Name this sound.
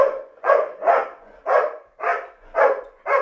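dog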